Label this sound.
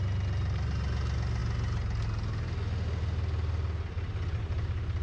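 tractor engine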